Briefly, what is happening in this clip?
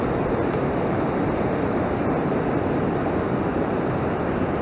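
Steady rushing noise of wind and water, with a few faint ticks.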